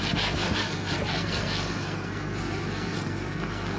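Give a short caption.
Chef's knife sawing through cooked rump steak and tapping down onto a wooden chopping board.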